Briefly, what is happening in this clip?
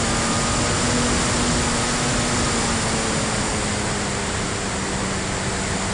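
Onboard sound of a Freewing P-51D radio-control warbird on approach: steady wind rush over the airframe with the electric motor's whine.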